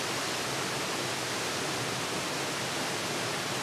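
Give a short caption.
Steady rush of a waterfall cascading into a rock plunge pool in a mountain stream.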